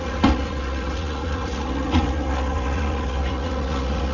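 Steady low hum of a docked sportfishing boat's engine idling, with two sharp knocks, one about half a second in and the other about two seconds in.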